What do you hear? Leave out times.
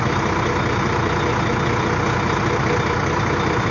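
Detroit Diesel Series 60 diesel engine of a 2002 MCI D4000 coach running steadily, heard from on board the bus.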